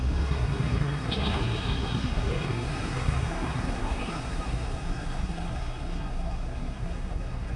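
Steady city street traffic: motorbike and car engines running close by, heard from a moving cyclo rickshaw. A high, even tone comes in about a second in and fades out over the next few seconds.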